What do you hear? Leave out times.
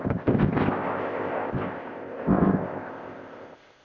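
Artillery fire on an old newsreel soundtrack.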